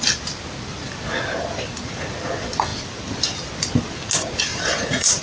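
Fluffy white glue-and-detergent slime being stretched and squeezed between the fingers, giving off scattered small clicks and pops, two of them louder about three and a half and four and a half seconds in.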